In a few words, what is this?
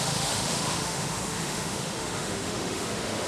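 motor vehicle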